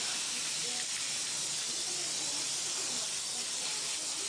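Garden hose nozzle hissing steadily, a spray of water played over a man's head and hair.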